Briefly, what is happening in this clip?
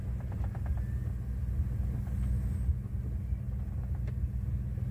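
Heavily loaded six-axle truck's diesel engine running, heard from inside the cab.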